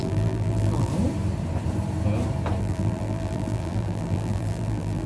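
Steady low rumble and hum of a passenger lift car travelling between floors, heard from inside the car.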